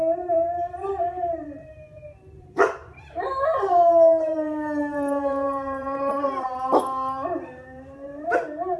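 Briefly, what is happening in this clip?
Dog howling: four long, drawn-out howls with short pauses between them, each starting higher and sliding down before holding steady. A few sharp clicks fall between and over the howls.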